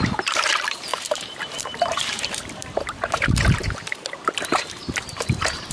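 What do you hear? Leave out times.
Freshly caught fish being handled out of a wet cast net, with scattered wet slaps and rustles of net and fish on mud.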